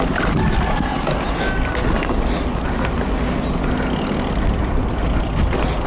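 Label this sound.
bicycle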